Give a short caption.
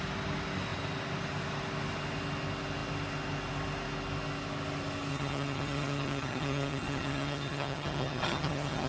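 Volvo EC160C excavator's diesel engine running steadily under load as it digs clay and swings the boom.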